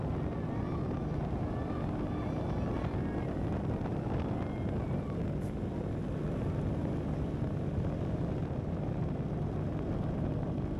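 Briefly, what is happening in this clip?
Motorcycle riding at highway speed: heavy wind noise on the camera microphone over the steady drone of the engine.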